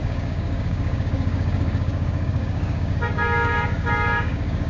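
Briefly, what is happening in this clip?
Auto rickshaw's small engine running steadily, heard from inside the open passenger cab.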